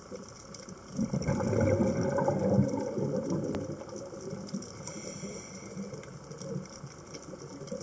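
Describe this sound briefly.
Scuba diver breathing through a regulator.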